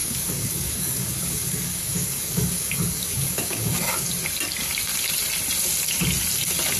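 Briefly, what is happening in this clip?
Potato chunks frying in shallow oil in a nonstick pan: a steady sizzle with fine crackles. A spatula stirs them, knocking against the pan now and then.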